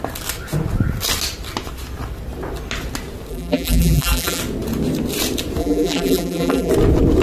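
Paper crinkling and tearing in small bits as thin PLA filament drawn with a 3D pen is peeled off a paper stencil. The paper is ripping away because it sticks to the plastic. Scattered crisp clicks and rustles.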